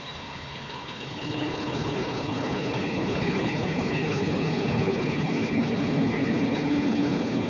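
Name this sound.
vehicle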